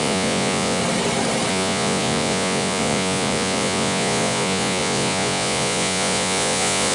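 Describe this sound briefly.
Electric air blower of an inflatable ride running steadily with a whirring hum.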